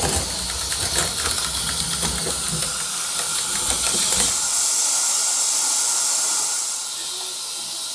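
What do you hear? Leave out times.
Live steam model locomotive hissing steam as it runs on tinplate O gauge track.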